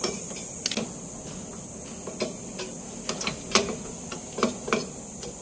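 Irregular metallic clicks and light clinks of a Mazda 323's rear drum-brake shoe and its hold-down hardware being worked loose by hand on the backing plate, the sharpest click about three seconds in.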